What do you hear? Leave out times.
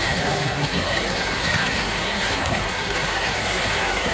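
Model train rolling past on its track.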